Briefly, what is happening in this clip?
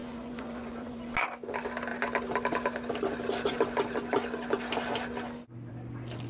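A wire balloon whisk beating flour into eggs in a mixing bowl: a fast, dense scraping and clicking of the wires through the batter, with a few sharp knocks of the whisk against the bowl.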